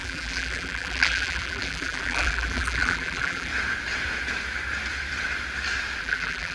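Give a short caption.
Ice hockey play.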